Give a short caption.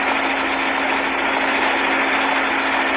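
Motorboat engine running steadily: a constant hum under a loud, even rushing noise.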